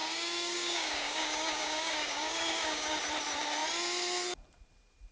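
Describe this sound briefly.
Countertop blender running at full speed as it purees tofu into a thick sauce, its motor hum wavering and rising in pitch as the load shifts.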